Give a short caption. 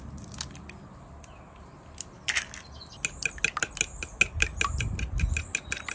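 Eggs being knocked and cracked open over a wooden bowl: scattered sharp taps and shell cracks.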